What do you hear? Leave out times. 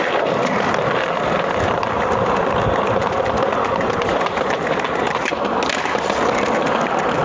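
Skateboards rolling and clacking throughout, many sharp board knocks over a steady rumble, with voices going on underneath.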